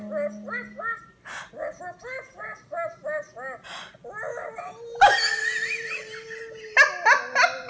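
A woman laughing in a run of short bursts that rise and fall in pitch, about two to three a second. There is a sudden loud burst about five seconds in, and three sharp loud ones near the end.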